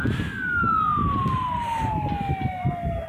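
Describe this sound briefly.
Fire engine siren wailing in a slow cycle: each wail rises quickly to a peak.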